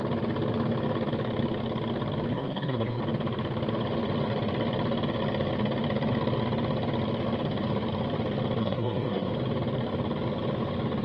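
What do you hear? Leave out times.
A small engine running steadily at an unchanging idle, with an even drone of layered tones.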